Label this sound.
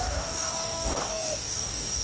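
rooster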